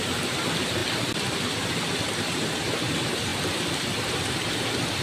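Flowing river water making a steady, even noise.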